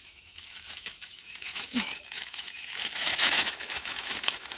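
Brown paper bag crinkling and rustling as a freshly cut mushroom is put into it, loudest a little past halfway.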